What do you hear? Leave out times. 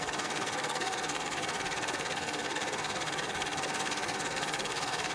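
Steady mechanical whirr of a cine film projector running, with a constant hum held at one pitch and no change in level.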